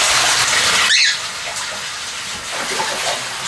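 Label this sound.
running water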